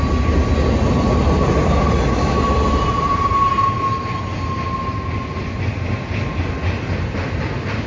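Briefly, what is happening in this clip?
Freight cars rolling past close by: a steady rumble of steel wheels with clickety-clack over the rail joints.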